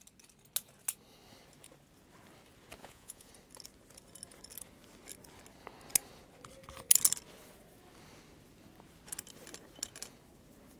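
Metal climbing hardware (carabiners and gear on the harness) clicking and jingling, handled while a prusik backup is rigged on the rope. There are scattered single clicks and one louder burst of jingling about six and a half seconds in.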